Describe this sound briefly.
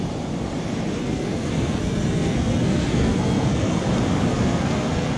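Ocean surf breaking and washing up the beach, with wind rumbling on the microphone.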